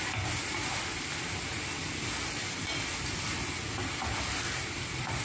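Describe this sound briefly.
Chicken breast pieces frying in oil with onion and garlic in a nonstick frying pan, a steady sizzle, while a wooden spoon stirs them and now and then knocks sharply against the pan.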